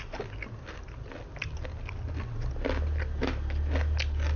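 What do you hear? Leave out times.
Close-up eating of egg noodle soup with pork: wet chewing, mouth clicks and crunching.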